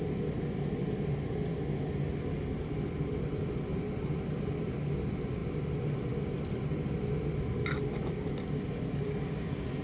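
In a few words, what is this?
room rumble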